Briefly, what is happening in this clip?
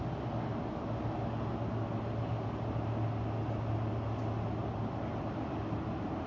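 Kawasaki-CRRC Sifang CT251 metro train running between stations, heard from inside the car: steady rumble and wheel-on-rail noise with a low hum that swells in places. The train's wheels have flat spots, which the rider calls "earthquake" flat wheels.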